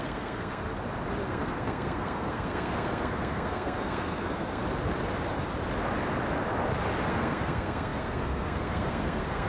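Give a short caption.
Steady loud rush of wind over the helmet or body-mounted camera microphone on a motorcycle at highway speed, with the bike's engine and tyre noise blended underneath.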